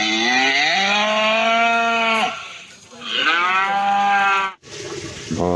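Cattle mooing: two long moos, the second cut off sharply, then a shorter, steady moo near the end.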